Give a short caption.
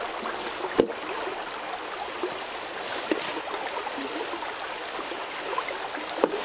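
Shallow river running over rocks, a steady rushing and babbling of water.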